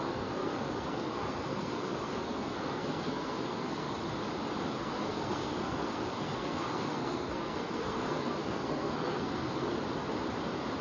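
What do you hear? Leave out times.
Surf breaking and washing onto the beach: a steady rushing noise of waves with no letup.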